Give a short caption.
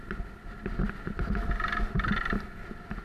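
Haibike Trekking 4.0 e-bike ridden over a rough sandy dirt track.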